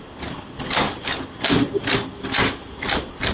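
Keys being pressed on a keyboard: about ten sharp, irregularly spaced clicks.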